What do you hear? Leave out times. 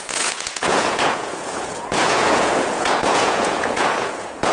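Bright Star "Bombay Nights" firework going off: a loud opening bang.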